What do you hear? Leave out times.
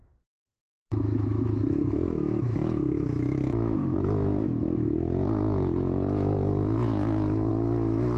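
The four-stroke 140 cc single of an MRF 140RC pit bike runs under riding load, its pitch wavering up and down with the throttle.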